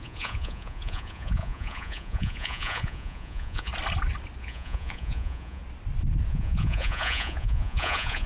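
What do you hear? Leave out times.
Hands sloshing and splashing in shallow muddy water while feeling for fish in the mud, in irregular splashes over a steady low rumble.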